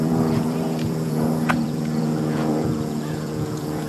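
A steady engine-like drone holding one pitch, with a single brief tick about one and a half seconds in.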